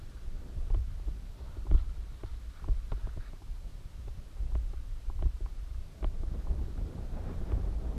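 Mountain bike descending a rocky dirt trail, heard muffled through a bike-mounted action camera: a constant low rumble of tyres and frame over the ground, broken by many sharp knocks and rattles as the bike hits rocks and bumps.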